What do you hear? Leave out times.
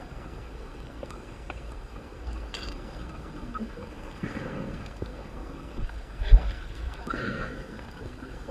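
Scuba breathing heard underwater.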